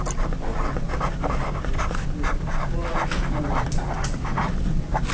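A felt-tip marker writing words in quick, irregular short strokes on a white writing surface, over a steady low hum.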